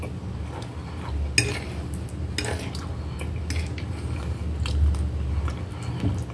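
A metal fork clinking and scraping on a plate, with a few sharp clicks about a second apart, along with close-up chewing of soft food.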